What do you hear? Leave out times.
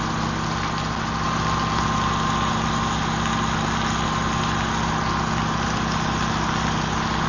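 Heavy monsoon rain pouring steadily onto a paved courtyard.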